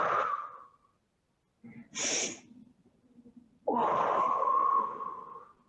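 A woman's breathing while she holds a yoga stretch: a short breath out, a quick sharp breath in, then a long breath out that fades away near the end.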